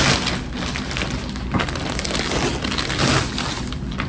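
Packaging crinkling and tearing as clothing is unwrapped from a mail-order parcel: faint, uneven rustles with a slightly louder burst at the start.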